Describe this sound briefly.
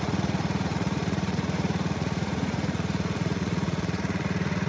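Small engine of a ride-on miniature railway locomotive running steadily at an even speed.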